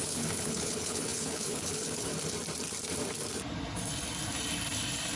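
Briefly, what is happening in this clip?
Home kitchen cooking.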